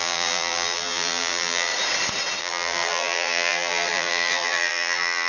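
Handheld circular saw cutting through a wooden board along a clamped straight edge, trimming it to length; a steady high motor whine runs over the cutting noise throughout.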